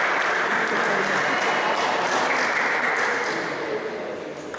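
Table tennis balls clicking off bats and tables at irregular moments over a steady din of hall noise and voices, which eases off near the end.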